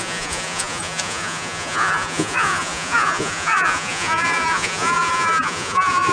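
A bird calling outdoors: a run of about eight short calls starting around a second in, each slightly arched in pitch, coming quicker and clearer toward the end.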